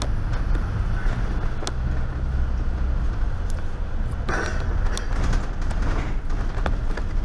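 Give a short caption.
Inside the upper deck of a moving London double-decker bus: the engine and road noise make a steady low rumble, with a few sharp clicks and knocks from the bodywork.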